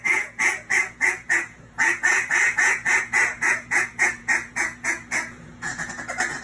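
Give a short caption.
Hand-blown duck call sounding in a contest-style calling routine.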